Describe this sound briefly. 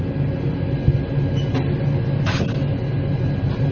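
Steady mechanical hum of a convenience store's background, with a few short sharp clicks and knocks scattered through it.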